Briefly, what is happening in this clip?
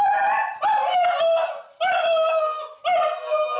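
Cocker spaniel howling and wailing, left alone in a fit of separation anxiety. It starts with one long wavering cry.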